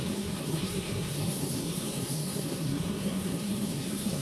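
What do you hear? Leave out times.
Steady, loud drone of workshop machinery, with several constant humming tones running through it.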